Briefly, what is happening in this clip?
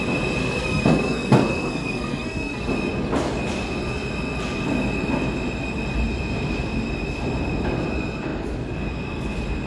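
New York City Subway G train of R160 cars running on the IND Crosstown Line: heavy rumble with high, steady wheel squeal as one train pulls out of the station.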